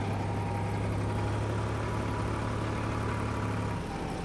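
Diesel engine of a Sonalika Tiger DI 50 tractor running steadily while the tractor is driven, a loud low hum with rumble; the engine note drops slightly about three and a half seconds in.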